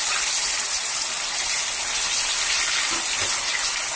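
Potato-stuffed bread rolls deep-frying in hot oil in a kadai: a steady hissing sizzle of oil bubbling around the freshly dropped-in rolls.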